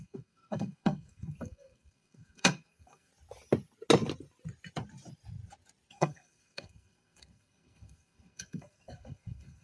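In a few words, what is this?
screwdriver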